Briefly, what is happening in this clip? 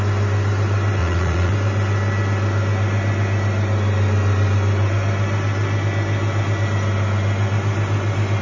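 Feed mixer wagon running with a steady low drone from its engine and mixing augers as it unloads feed onto the feeding alley.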